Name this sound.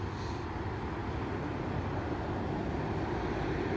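vehicle engine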